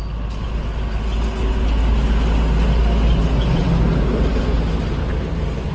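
Low engine rumble of a motor vehicle close by, growing louder over the first couple of seconds and then holding steady.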